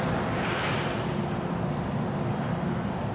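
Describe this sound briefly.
MTR M-Train electric multiple unit standing at the platform, its equipment humming steadily.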